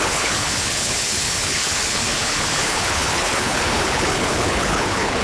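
Aerotech G-class model rocket motor firing and air rushing past the body-mounted onboard camera's microphone during the climb: a loud, steady rushing noise that starts suddenly at liftoff.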